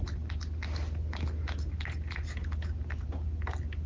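A cat licking a paste treat (Churu) from a small ceramic saucer: soft, irregular wet licking clicks, two or three a second, with one sharper click about two seconds in. A low steady hum sits underneath.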